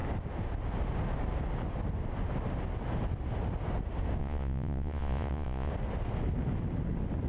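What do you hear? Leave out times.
Wind rushing over a GoPro action camera's microphone as a mountain bike coasts fast downhill on an asphalt road, with the low rumble of the tyres on the tarmac beneath it. The rush swells a few times and cuts back sharply after each swell.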